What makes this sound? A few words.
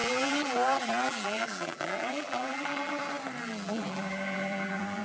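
car engine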